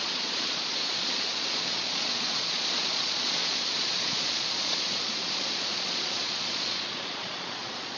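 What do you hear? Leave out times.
Waterfall pouring into a plunge pool: a steady, even rush of falling water.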